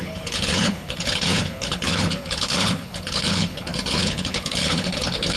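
Lifted Chevrolet pickup's engine running as the truck creeps along at low speed, its sound swelling and fading in a steady rhythm about one and a half times a second.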